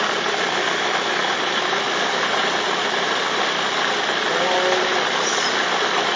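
Electric food processor motor running steadily, its blade mixing a wet batter of tomato, yellow pepper and flaxseed meal.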